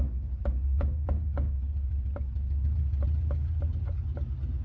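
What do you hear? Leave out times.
Steel cleaver chopping roast duck and pork on a round wooden chopping block.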